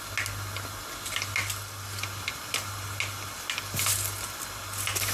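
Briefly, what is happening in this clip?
Mustard and fenugreek seeds popping and crackling in hot oil and ghee, with sharp pops scattered irregularly.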